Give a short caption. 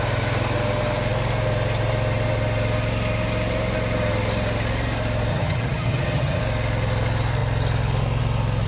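Vermeer SPX25 vibratory plow's engine idling steadily, a deep even hum.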